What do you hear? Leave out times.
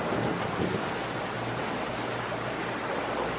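Wind buffeting the microphone over the rush of water from a motorboat running across ocean chop, with a steady low engine hum underneath.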